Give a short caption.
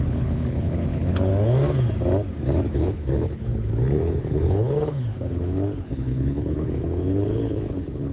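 Classic superbike racing motorcycle engine warming up on a paddock stand.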